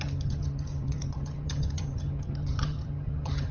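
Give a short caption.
Typing on a computer keyboard: irregular key clicks over a steady low electrical hum.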